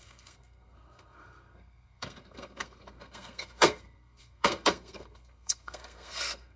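Handling noise from a VCR and a VHS cassette: a few sharp plastic clicks and knocks, the loudest about three and a half seconds in, and a short rustle, over a faint low hum.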